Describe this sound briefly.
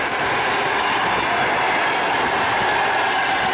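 Passenger coaches of an express train rolling past at speed: a steady rumble and clatter of wheels over the rails, with a high squealing tone from the wheels.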